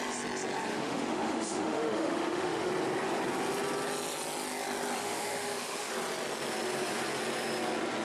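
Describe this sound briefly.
A pack of E-Mod (modified) race cars running at speed on an asphalt oval, their engines rising and falling in pitch as they pass through the corners and down the straight.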